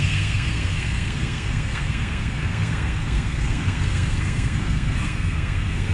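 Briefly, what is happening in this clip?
Electric angle grinder grinding a stainless-steel pipe.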